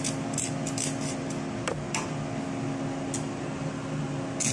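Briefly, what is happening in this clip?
Electric arc welding.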